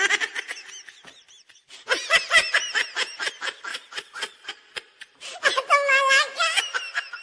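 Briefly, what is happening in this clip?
Laughter.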